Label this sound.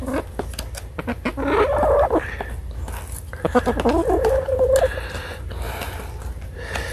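chicken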